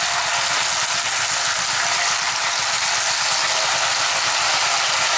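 Pieces of marinated chicken breast frying in hot oil in a pan: a steady sizzle.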